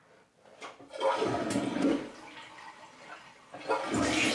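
Toilet fitted with a Smarter Flush dual-flush kit being flushed: a faint click about a second in, then water rushing from the tank into the bowl. Near the end a steady rush of water begins as the tank refills.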